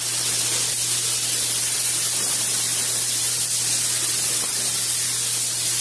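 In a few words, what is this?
spray gun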